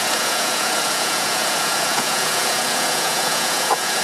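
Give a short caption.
Fiat Uno 1.4 Evo engine idling steadily during a coolant flush, over a steady hiss of tap water running from a hose into the coolant expansion tank. The running engine circulates the coolant, pushing the dirty water out through the reservoir return line.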